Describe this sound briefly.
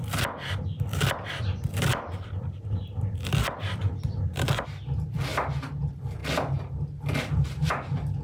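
Knife chopping on a cutting board.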